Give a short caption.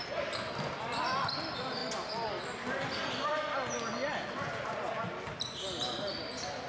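Indoor basketball game on a hardwood court: a ball bouncing and players' voices and calls, echoing in a large gym hall.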